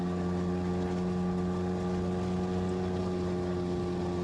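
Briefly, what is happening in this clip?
Boat's outboard motor running under way.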